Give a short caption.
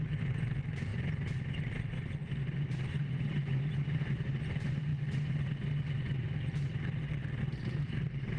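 Drift kart's small engine running steadily at a near-constant pitch, with scattered rattling clicks throughout.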